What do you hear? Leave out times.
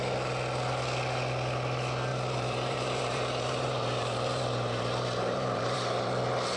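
Case IH Magnum 7240 tractor's diesel engine running flat out under heavy load as it drags a pulling sled, a loud, steady drone.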